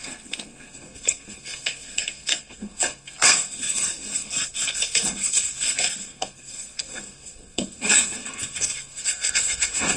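Steel mixer-grinder jar being tapped and knocked against a plastic bowl to empty out ground rice flour, with light scraping and rubbing between the taps. One sharp knock about three seconds in is the loudest.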